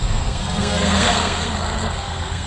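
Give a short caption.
MJX Bugs 3 brushless quadcopter's propellers buzzing in flight.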